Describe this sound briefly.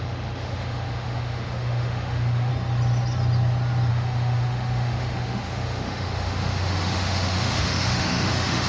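Kanto Railway KiHa 2200-series diesel railcar passing at low speed.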